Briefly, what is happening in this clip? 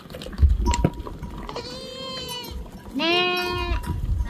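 Livestock bleating.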